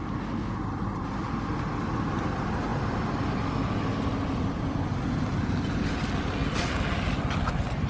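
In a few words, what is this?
background rumble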